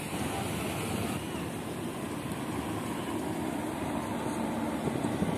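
Wind buffeting the microphone over the wash of ocean surf, growing louder toward the end.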